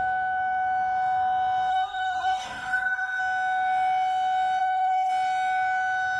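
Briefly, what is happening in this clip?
Federal Signal 2001-SRN outdoor warning siren sounding a steady tone during a routine monthly test.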